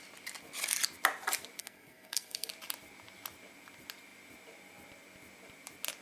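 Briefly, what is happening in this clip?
Thin plastic wrappers crinkling and tearing as they are opened by hand, with small clicks from plastic toy-egg capsules being handled. It comes in several bursts of crinkling.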